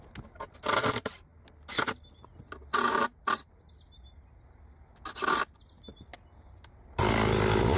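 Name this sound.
chainsaw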